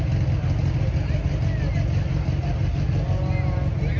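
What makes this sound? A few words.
car engine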